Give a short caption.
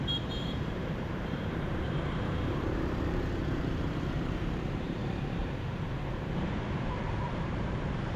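Steady rumble of motor scooter traffic heard from a moving motorbike: engine and road noise, heaviest in the low end.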